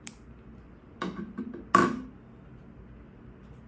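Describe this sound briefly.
Handling noise from a hand on the devices.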